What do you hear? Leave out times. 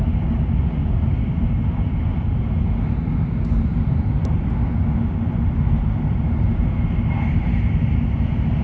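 Running noise of a Hokuriku Shinkansen E7/W7-series train at speed, heard inside the passenger cabin: a steady low rumble with a fainter rushing hiss above it.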